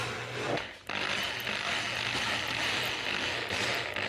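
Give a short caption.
Cordless drill driving mounting screws through a woofer's frame into its enclosure. The motor runs, stops briefly, runs again louder.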